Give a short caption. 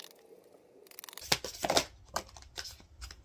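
A deck of affirmation cards being shuffled by hand.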